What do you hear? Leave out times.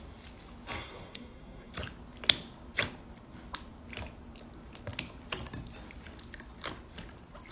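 Hand squeezing and pressing thick slime mixed with foam beads.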